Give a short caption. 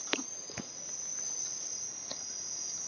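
Steady, high-pitched chorus of forest insects. A few sharp clicks and knocks sound over it.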